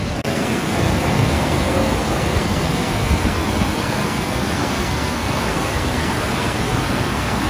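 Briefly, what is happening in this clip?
Steady rush of flowing water: a waterfall.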